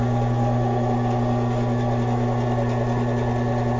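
WEN 3962 10-inch bandsaw running with no load on its first start-up, a steady, quiet hum with one low tone held level, the wheel turning with its cover open.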